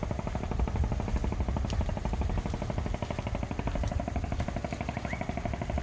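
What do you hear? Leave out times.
A small engine running steadily with a rapid, even pulsing.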